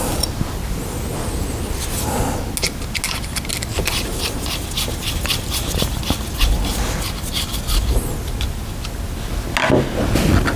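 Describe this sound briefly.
Light clicks, taps and rubbing of a hex key and small metal air-rifle parts as the check-valve retainer in an FX Wildcat's air tube is unscrewed and handled.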